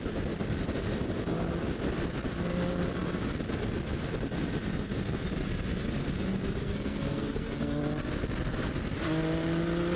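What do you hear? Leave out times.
Sport motorcycle's engine running at road speed under a heavy rush of wind and road noise, its pitch holding and shifting with the throttle.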